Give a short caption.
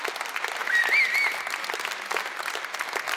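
Audience applauding.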